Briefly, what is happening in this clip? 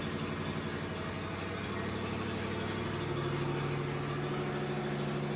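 Square-body pickup's engine running as the truck is driven slowly off the lift and out of the shop, its speed rising and falling several times. It is the first run after the Turbo 350 transmission was refitted.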